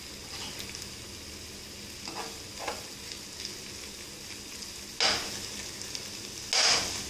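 Mutton keema kebabs and potato pieces sizzling in oil in a frying pan as a spoon turns them, with a few spoon taps against the pan, two of them sharp and loud, about four and a half and six and a half seconds in.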